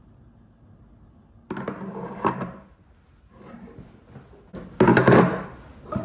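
Knocks and rustling from items being handled on a kitchen countertop: cans of coconut milk and plastic-wrapped packs being moved and set down. It is loudest about four and a half seconds in and cuts off suddenly a little later.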